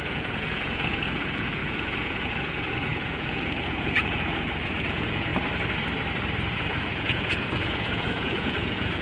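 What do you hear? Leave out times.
Small fishing boat's engine running steadily at idle.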